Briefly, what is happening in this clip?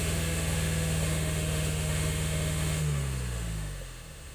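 Logging tractor's engine held at high revs.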